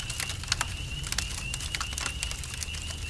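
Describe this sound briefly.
Campfire crackling with frequent sharp pops, over a steady high trill of crickets.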